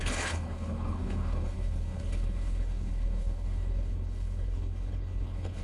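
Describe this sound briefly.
Volvo EWR150E wheeled excavator's diesel engine running steadily with a deep drone.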